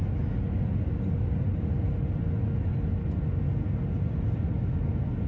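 Steady cabin noise of a jet airliner on approach to landing, heard from a window seat over the wing: a loud, even low rumble of the engines and airflow, with a faint steady hum above it.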